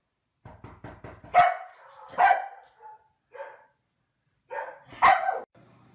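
A dog barking about five times in short, loud barks, after a quick run of soft ticks.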